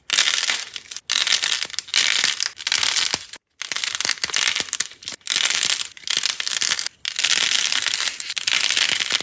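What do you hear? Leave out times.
Hands squeezing and crushing crumbly pink material coated in gold foil and glitter: dry crunching and crackling with foil crinkling.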